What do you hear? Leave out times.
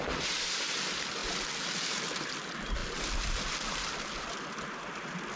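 A small mountain creek running steadily.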